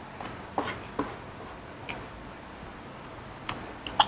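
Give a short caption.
Close-miked eating sounds: a person chewing raw vegetables and rice with crisp, irregular wet clicks and crunches.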